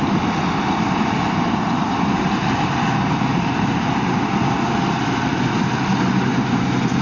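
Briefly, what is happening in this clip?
Deutz-Fahr Topliner 4065 HTS combine harvester running steadily under load while harvesting barley, its engine and threshing machinery making an even, continuous hum.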